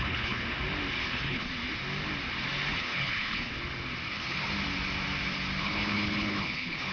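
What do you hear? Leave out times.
Jet ski engine running on open water.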